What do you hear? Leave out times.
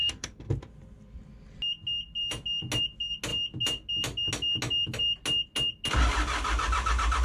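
A sailboat's inboard diesel engine being started just after its fuel filters were changed, with no way to prime the fuel system. The panel alarm beeps rapidly with the key on.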